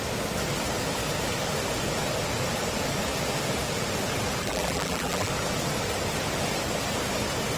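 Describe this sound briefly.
Forest river rushing over rocks in small cascades: a steady, unbroken rush of water.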